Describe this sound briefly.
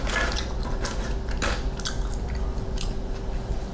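Close-miked chewing of a burrito: wet mouth sounds and scattered sharp clicks.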